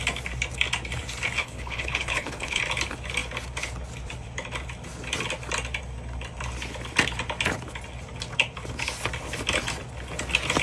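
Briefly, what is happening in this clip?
Sheets of thick vintage-style scrapbooking paper rustling and flicking as a stack is handled and leafed through by hand, a dense run of small quick rustles and taps.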